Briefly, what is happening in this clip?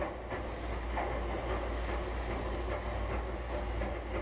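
Keihan 1000 series electric commuter train running, heard from inside the passenger car: a steady low rumble with wheels clacking over the rails.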